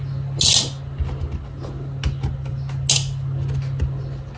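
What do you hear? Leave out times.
Small plastic and metal parts of a Kyosho Fazer MK2 RC car's drivetrain clicking and snapping as they are pried loose and handled.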